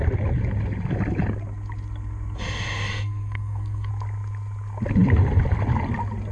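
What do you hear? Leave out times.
A diver breathing through a regulator underwater.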